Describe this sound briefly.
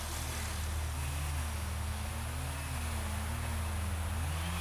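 Chainsaw cutting into a white pine trunk, heard from a distance, its engine pitch repeatedly rising and falling as the saw works, over a steady low rumble.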